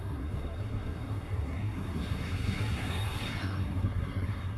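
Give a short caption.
Freight train rolling past: a steady low rumble of wheels on rail.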